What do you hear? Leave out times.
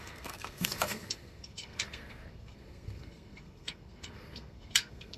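Small metal clicks and rattles of steel carriage bolts, nuts and a hitch bracket being handled and fitted by hand against a mower's frame.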